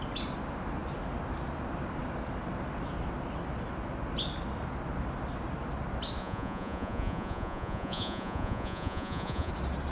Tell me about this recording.
Morning in the river, Birds singing, Traffic Sound, Binaural recordings, Sony PCM D50 +Soundman OKM II